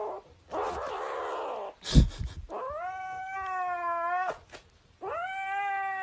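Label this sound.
cat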